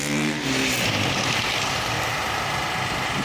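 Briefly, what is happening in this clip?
KTM 1290 Super Duke's V-twin engine revving up and down repeatedly as the motorcycle is ridden through stunts.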